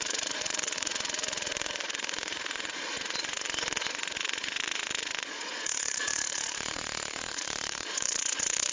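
Steel hammer striking a tightly compacted aluminium-foil ball on a cutting board, heard as a fast, unbroken stream of hard taps.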